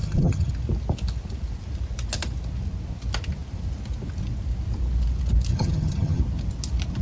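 Wood fire in a fireplace crackling faintly, with irregular small pops and one louder pop about half a second in, over a low, steady rumble of burning.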